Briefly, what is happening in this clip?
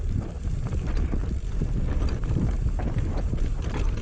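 Mountain bike riding fast down a rough dirt forest trail: a steady low rumble of tyres over the ground, with frequent rattles and knocks from the bike, and wind on the microphone.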